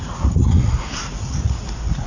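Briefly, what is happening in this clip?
A flock of Harri lambs moving about a dirt pen: irregular low thumps and shuffling of many hooves.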